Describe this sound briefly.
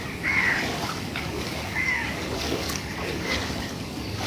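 Water splashing and sloshing as it is thrown over an elephant lying in a shallow river.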